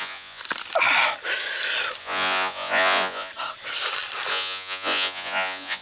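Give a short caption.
Close-up eating sounds of cooked duck being torn apart and eaten by hand: many wet smacking clicks and several breathy slurps.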